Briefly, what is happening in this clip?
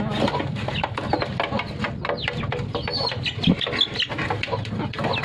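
Chickens and puppies eating rice from a shared rubber feeder: hens clucking over many quick, irregular clicks of pecking beaks and chewing mouths.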